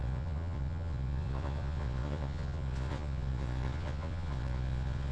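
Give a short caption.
Motorcycle engine running steadily with a constant low drone while the bike rides over a rough, rocky dirt track.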